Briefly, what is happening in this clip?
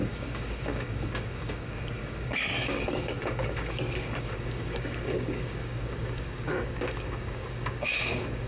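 Scattered plastic clicks, taps and rattles of a headlight bulb and its socket being worked out of and into the headlight housing, coming in small clusters, over a steady low hum.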